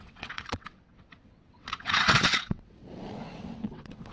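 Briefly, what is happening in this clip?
Plastic toy train engine and coaches clattering and knocking as they tip and tumble off a bed. Three bursts of hissing noise come with them.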